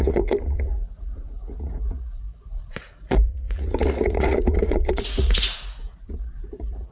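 Spring bolt-action airsoft sniper rifle fired once, a single sharp snap about three seconds in. Before and after it come quick rattling clicks as the bolt is worked back and forth to cock it.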